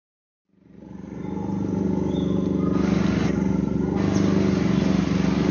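A motor engine running steadily in the background, fading in about half a second in.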